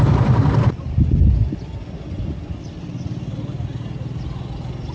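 A motor-vehicle engine running close by, a steady low drone that stops abruptly about a second in. A few low thumps follow, then a quieter, steady low rumble of traffic.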